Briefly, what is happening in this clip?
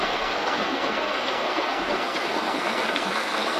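Shallow glacial river channel running over a gravel and stone bed, a steady rushing ripple of water.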